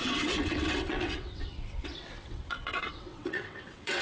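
Son of Hibachi portable charcoal barbecue being unfolded: its wire legs and hinged metal body scrape and clink, with a few sharp clicks about three seconds in.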